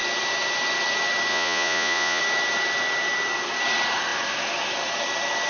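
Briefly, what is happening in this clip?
Handheld hair dryer running steadily, a rush of air with a high whine from its motor. The sound shifts slightly now and then as the dryer is moved about.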